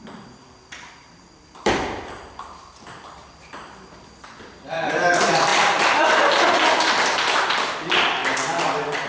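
A table tennis ball clicks a few times off paddle and table, with a sharp, loud hit a little over one and a half seconds in. From about halfway, the players and onlookers break into loud talk and laughter, with a few more clicks mixed in.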